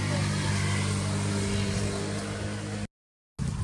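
Motor vehicle engine running steadily with a low hum, cutting off suddenly about three seconds in, followed by a brief dead silence and then quieter outdoor ambience.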